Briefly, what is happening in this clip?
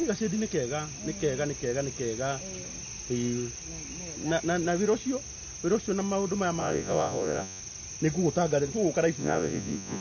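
People talking over a steady, high-pitched chorus of crickets that runs on without a break beneath the voices.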